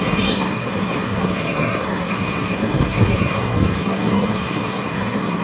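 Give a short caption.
Hot-air rework gun blowing steadily as it heats an IC to solder it onto an LED TV panel's driver board.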